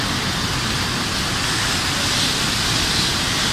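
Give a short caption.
Steady noise of a heavy downpour over a city street, with a low wind rumble on the phone's microphone.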